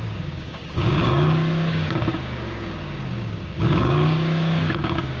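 Mercedes-AMG GLS 63's 4.0-litre twin-turbo V8 heard at the exhaust, revved twice from idle, about a second in and again near four seconds. Each time the revs jump and then sink slowly back toward idle, with a sharp pop as they fall away.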